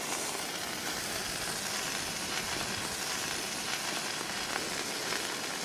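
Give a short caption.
Sausages frying in a cast iron pan over a campfire.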